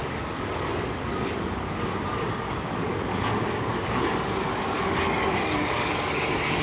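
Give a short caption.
Boeing 737 MAX jet airliner taking off and climbing out, its engines at takeoff thrust.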